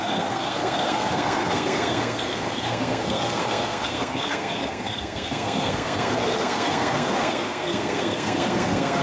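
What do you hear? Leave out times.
Small sea waves breaking and washing up a sandy beach.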